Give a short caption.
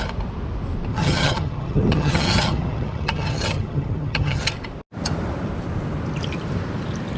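Knife blade clicking and scraping against metal: first cutting cooked octopus in a frying pan.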